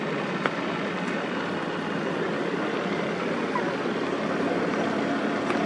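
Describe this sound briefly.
Boat engines idling steadily in a lock chamber.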